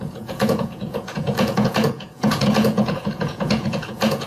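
Typing on a computer keyboard: quick runs of keystrokes with a short pause about halfway through.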